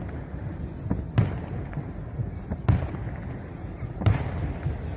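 Distant fireworks display: three sharp bangs of bursting aerial shells, evenly spaced about a second and a half apart, over a steady low rumble.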